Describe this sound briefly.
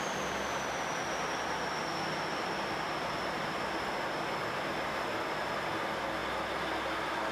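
Taiwan Railway DR2700 diesel railcar set pulling away, its engines running steadily under load. A high whine glides down, rises, falls again.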